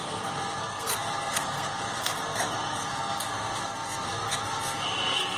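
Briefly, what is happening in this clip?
A faint, steady electrical buzz and hum, unchanging throughout, with a few very light ticks.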